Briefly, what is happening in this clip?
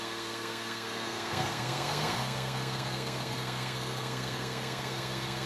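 Microlight trike's engine and pusher propeller running with the trike standing still.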